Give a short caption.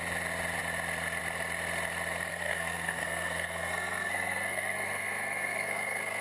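Maverick flying car's rear-mounted engine running as it drives on the road. Its pitch drops and rises several times as it changes speed.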